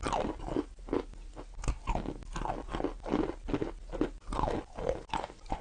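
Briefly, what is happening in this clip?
Close-up crunching and chewing of a white chalk block, bitten off in pieces.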